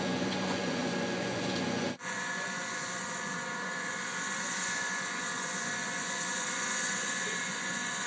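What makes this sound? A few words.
machinery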